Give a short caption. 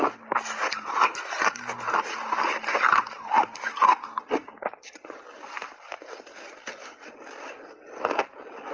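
Shaved ice being chewed close to a clip-on microphone: rapid, dense crunching and crackling, with a few brief pauses between mouthfuls.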